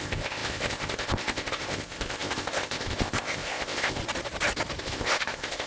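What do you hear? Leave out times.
Bread dough being kneaded by hand on a silicone baking mat, played fast-forward, so the pressing, folding and slapping runs together into a rapid, dense patter of soft thumps and clicks.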